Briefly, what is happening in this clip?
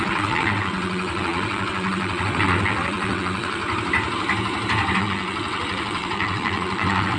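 Concrete mixer machine running: a steady engine drone that holds level throughout.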